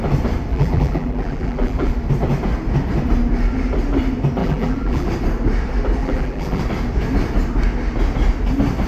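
Container freight wagons rolling past at speed: a steady rumble of wheels on rail, with the rhythmic clatter of wheels over rail joints.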